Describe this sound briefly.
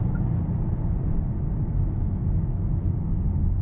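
A Renault Rafale E-Tech full hybrid being driven, with a steady low road and tyre rumble.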